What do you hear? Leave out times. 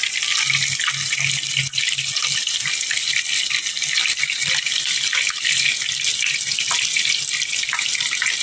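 Battered eggplant rolls shallow-frying in hot oil: a steady sizzle with scattered small pops and crackles.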